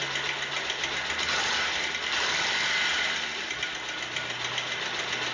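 Bajaj Pulsar single-cylinder motorcycle engine idling with its timing chain adjuster port open: a loud hissing clatter of rapid ticks from the cam chain. The adjuster screw inside is being tightened with a flat screwdriver to take up the chain slack behind the engine's tik-tik knocking.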